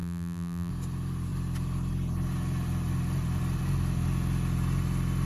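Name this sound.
motorcycle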